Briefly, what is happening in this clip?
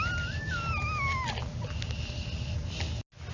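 Newborn puppies whining and squeaking as they crowd the mother dog's teats to nurse, in about four short bouts of thin, wavering high-pitched cries over a steady low hum.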